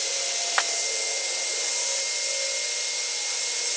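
Heat gun blowing hot air onto heat-shrink tubing over wiring splices: a steady airy hiss with a faint whine, and a single click about a second in.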